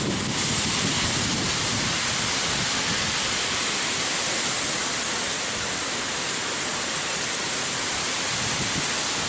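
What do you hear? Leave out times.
Heavy rain pouring down on grass and pavement, a steady loud hiss.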